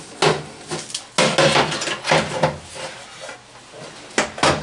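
Several sharp knocks and clunks of a computer power supply unit being handled and set into position in a steel PC case, with a close pair of knocks near the end.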